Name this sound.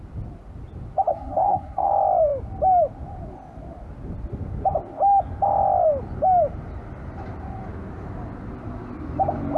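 dove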